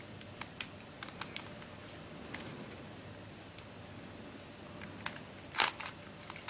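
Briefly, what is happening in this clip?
Dayan Bermuda Star, a plastic shape-shifting 3x3 puzzle cube, being turned by hand: sharp clicks and clacks of its layers turning and snapping into place. They come at uneven intervals, singly or in quick clusters, with short pauses between.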